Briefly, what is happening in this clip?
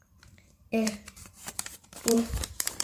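Plastic wrapper of a small collectible packet crinkling and rustling as it is worked at and torn open by hand.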